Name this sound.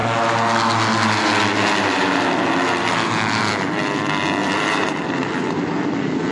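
motorcycle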